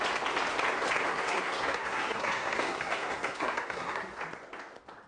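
Audience applauding, dying away and cutting off shortly before the end.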